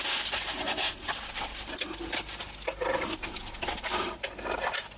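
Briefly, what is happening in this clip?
Tissue rubbing and rustling as excess superglue is wiped off a 3D-printed plastic part, with many small clicks and taps.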